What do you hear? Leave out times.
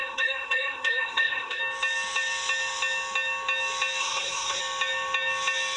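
Onboard Proto-Sound 3.0 sound system of an MTH O-scale Union Pacific Big Boy model steam locomotive playing its steam effects.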